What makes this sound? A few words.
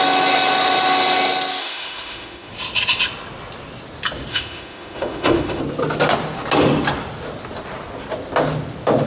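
electric motor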